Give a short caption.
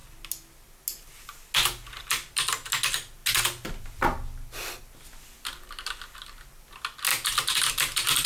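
Typing on a computer keyboard: irregular single keystrokes.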